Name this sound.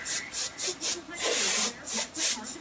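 blowing breath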